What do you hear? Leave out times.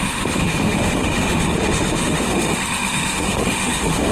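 Swaraj 855 tractor diesel engines working hard under heavy load as a sand-laden trolley bogged in soft sand is pulled free.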